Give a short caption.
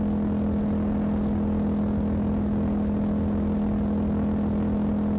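Triumph Scrambler 1200 XC's 1200 cc parallel-twin engine running at a steady cruise on the motorway. It holds one unchanging engine note with a low rush underneath.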